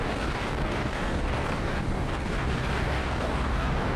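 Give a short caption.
Wind rushing over the microphone of a Kawasaki Ninja 650 motorcycle under way, with its parallel-twin engine running underneath.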